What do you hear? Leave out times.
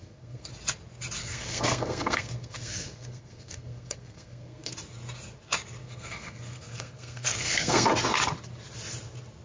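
Thin printer-paper pages of a paperback coloring book being turned by hand.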